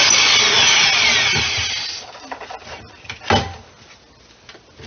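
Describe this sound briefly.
Corded drill driving a hole saw in a pipe notcher, spinning down after cutting through a roll-cage pipe.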